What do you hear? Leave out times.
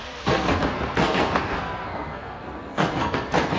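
Large fireworks display going off: a continuous crackle of bursting shells with heavy booms.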